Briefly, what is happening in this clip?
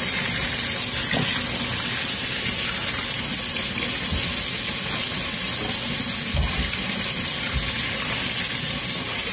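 Kitchen tap running steadily into a stainless-steel sink, the stream splashing over a capuchin monkey sitting in it. A few brief knocks and splashes come through.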